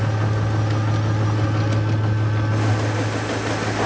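Engine of a huge tracked peat-hauling machine running steadily, a constant low drone with a strong deep hum.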